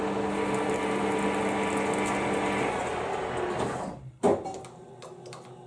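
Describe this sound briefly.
Centre lathe's motor and spindle drive running with a steady hum while taking a light full-form shaving pass on an internal thread in aluminium.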